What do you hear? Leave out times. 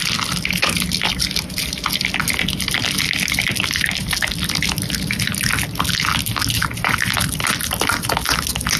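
Soaked, mushy bar soap being lathered into thick wet foam: a dense run of small wet clicks and crackles.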